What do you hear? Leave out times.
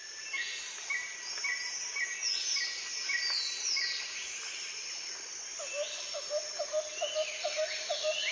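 Birds calling in open country.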